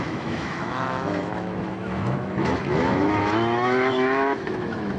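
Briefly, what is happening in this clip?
Off-road race car engines revving hard as the cars accelerate, the pitch climbing through the revs.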